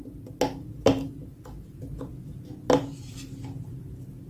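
A knife tip clicks and scrapes against an SMD LED on an LED bulb's aluminium circuit board, prying the yellow phosphor top off the faulty LED. There are three sharp clicks, about half a second, one second and three seconds in, and the last is followed by a short scrape.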